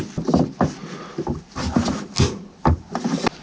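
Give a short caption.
Small clicks, taps and rubbing as gloved hands handle a 1/18 scale diecast model car's painted metal body and plastic interior parts and fit them together.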